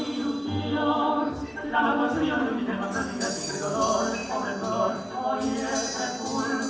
foyer, hotel piramida - tango, metal coat hangers